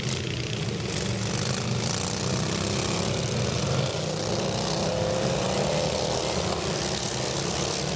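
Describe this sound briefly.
Several racing riding-mower engines running hard at once, their pitches rising and falling as the mowers accelerate and corner.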